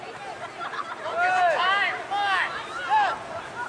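A few short shouted calls from voices, in quick succession between about one and three seconds in, fainter than the nearby cheering.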